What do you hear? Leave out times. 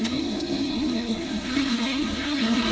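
Small FPV quadcopter's electric motors and propellers whining steadily in a hover.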